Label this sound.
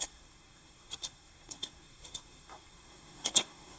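computer mouse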